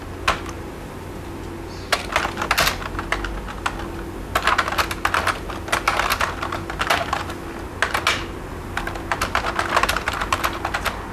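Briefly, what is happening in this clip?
Typing on a computer keyboard: irregular bursts of keystrokes separated by short pauses.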